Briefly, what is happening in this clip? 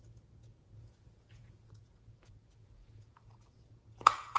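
Small plastic containers and a plastic spoon handled over a glass dish of slime toppings.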